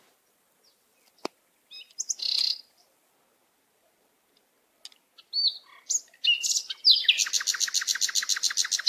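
Songbird calling: a few short high chirps, then a fast trill of about ten notes a second lasting about two seconds.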